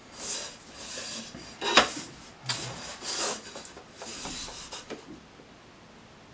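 Ballpoint pen scratching lines on paper while a steel ruler is slid and repositioned over the sheet, in several short rubbing strokes. A sharp knock about two seconds in is the loudest sound.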